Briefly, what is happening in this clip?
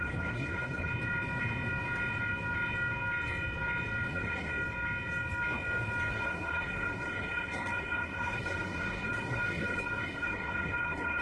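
Freight train wagons rolling steadily past a level crossing: a low rumble with occasional wheel knocks over rail joints. Over it the crossing's alarm bell rings continuously as a steady, pulsing high ringing.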